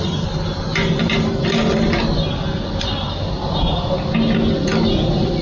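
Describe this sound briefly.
Small metal clicks and knocks as a threaded probe-port fitting is handled and seated into the steel wall of a barrel smoker.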